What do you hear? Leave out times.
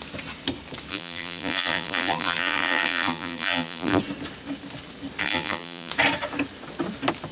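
Muddy puddle water splashing in irregular short bursts, stirred by a hand cranking a car's scissor jack at the water's surface.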